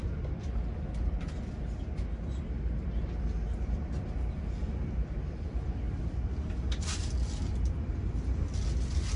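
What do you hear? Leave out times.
Steady low rumble of a moving passenger train heard from inside the carriage.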